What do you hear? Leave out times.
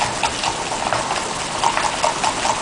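Thin wooden stick stirring glue and shaving foam in a glass bowl.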